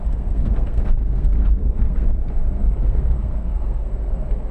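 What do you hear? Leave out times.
Vehicle driving slowly on a dirt and gravel road, heard from inside the cab: a steady low rumble of tyres and engine with occasional small clicks.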